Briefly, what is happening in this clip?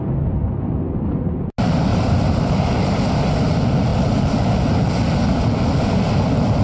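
B-1B Lancer bomber's four afterburning turbofan jet engines: first a muffled low rumble as the bomber climbs away.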